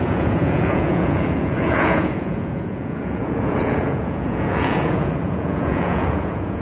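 Jet engines of the Frecce Tricolori aerobatic formation passing overhead: a steady, loud jet rumble that swells briefly a few times as the aircraft turn.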